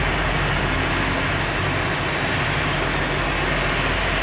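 Steady rushing noise with a faint low hum underneath, even throughout with no distinct events.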